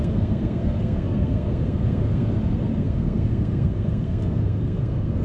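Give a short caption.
Car driving along, a steady low rumble of tyre and road noise with engine drone.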